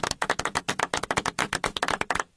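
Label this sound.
applause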